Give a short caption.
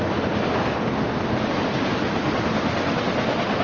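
Freight cars of a long mixed freight train rolling past: a steady rumble of steel wheels on the rails, with no horn and no locomotive heard.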